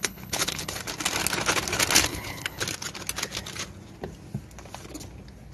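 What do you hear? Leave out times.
Rapid, irregular clicking and tapping as rhesus macaques clamber over a car's windshield and bonnet, their hands and feet scrabbling on the glass and bodywork.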